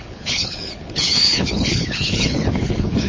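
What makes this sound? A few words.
gull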